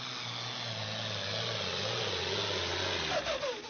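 Turbocharged diesel engine of a light limited super stock pulling tractor running hard under load, building in loudness, then falling in pitch about three seconds in as it throttles down.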